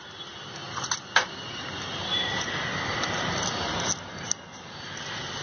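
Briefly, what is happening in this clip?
Light metallic clicks and clinks of a spanner and feeler gauge against the valve rocker arms of a Maruti 800 engine while the tappet clearances are set.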